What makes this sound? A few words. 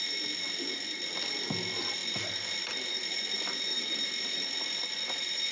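alarm bell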